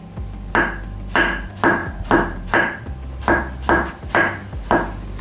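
Kitchen knife slicing garlic cloves on a wooden cutting board: about ten crisp chops, roughly two a second, each one the blade striking the board.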